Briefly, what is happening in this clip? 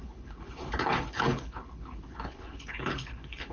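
A mixed-breed dog making a few short sounds close by, scattered through with quiet pauses between them.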